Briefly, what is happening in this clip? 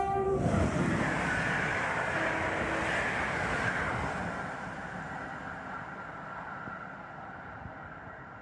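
Passenger train with coaches passing a station platform at speed.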